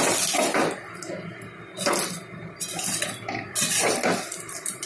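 Perforated steel ladle scraping and knocking against an aluminium kadai while stirring fried sweet mathri pieces in sugar syrup that is drying into a coating. There are a few sharp knocks, the loudest at the start and about two seconds in, with scraping between them.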